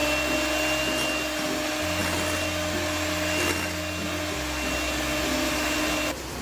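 Electric hand mixer running steadily at very low speed, its beaters folding sifted flour into whipped eggs for a sponge cake batter: a steady motor whine with hiss. It stops near the end.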